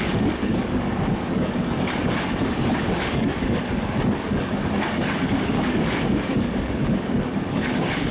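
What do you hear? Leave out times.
ÖBB Railjet train passing close by.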